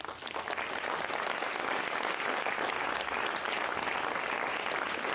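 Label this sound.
audience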